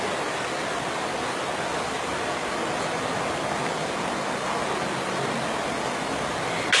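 Steady background hiss, then a single sharp crack, like a clap or slap, near the end.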